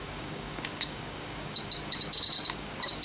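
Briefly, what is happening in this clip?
Miniware MDP-P906 power supply beeping as its front buttons are pressed.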